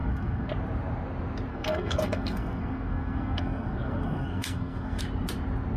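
Small metal clicks and taps as the handle is fitted onto a hydraulic trolley jack's handle socket: a few light clicks about two seconds in, then three sharp clicks near the end.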